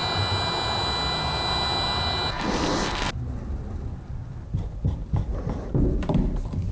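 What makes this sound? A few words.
heat gun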